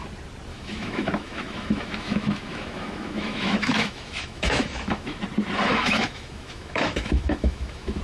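Rustling and knocking as a pair of stiff, plastic-feeling knee-high heeled boots is lifted, handled and pulled on, with scattered soft knocks and one sharp knock about six and a half seconds in.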